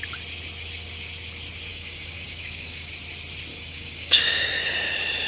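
Cicadas shrilling in a steady, high, continuous chorus. About three and a half seconds in, a sudden knock and a brief rush of noise cut in over it for a second or two.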